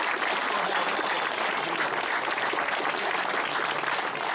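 Crowd applauding: many hands clapping steadily, with a few voices mixed in.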